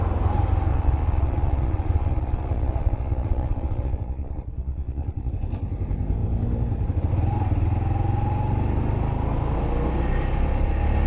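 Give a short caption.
Yamaha YBR125 motorcycle on the move, its single-cylinder four-stroke engine running steadily under a rider.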